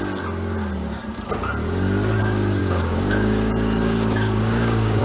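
2013 Polaris RZR 800 LE side-by-side's twin-cylinder engine revving up and down in short bursts as the machine crawls over boulders, with a brief drop in revs about a second in.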